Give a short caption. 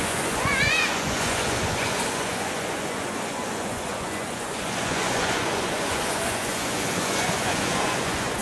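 Sea surf breaking and washing over a pebble beach in a steady rush, with wind on the microphone.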